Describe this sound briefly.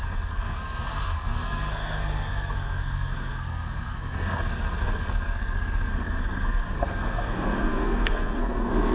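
Off-road vehicle running along a dirt road.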